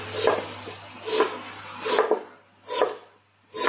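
Kitchen knife slicing a shallot into rings, each stroke cutting through and tapping the plastic cutting board: five even cuts, about one every 0.8 s.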